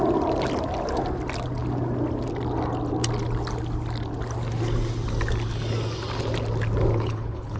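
Steady wind and water noise from small waves on a rocky lake shore, under a low steady hum.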